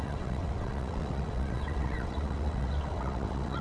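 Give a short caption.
Canada geese honking.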